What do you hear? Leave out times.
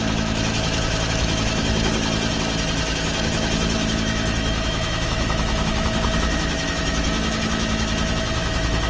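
Helicopter in flight, heard from the cabin with the door open.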